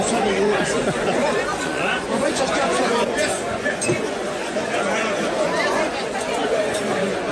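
Crowd chatter: many people talking over one another, with a few short glass clinks around the middle.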